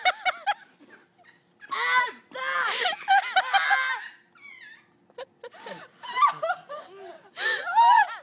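A group of young people laughing in bursts, with a quick run of short laughs at the start and a longer stretch of laughter about two to four seconds in.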